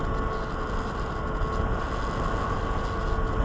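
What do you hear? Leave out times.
Small electric motor and propeller of a Micro Interceptor Drone RC plane whining at a steady pitch in flight, heard from on board, with wind buffeting the microphone as a low rumble.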